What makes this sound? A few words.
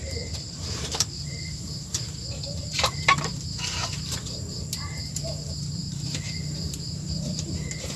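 aluminium foil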